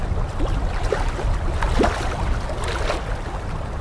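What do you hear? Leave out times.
Water lapping and splashing around a slow-moving ride boat over a steady low rumble, with a few sharper splashes scattered through.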